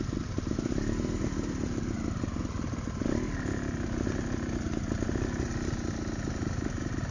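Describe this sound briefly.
Trials motorcycle engines running close by, rising and falling in pitch as the throttles are blipped several times.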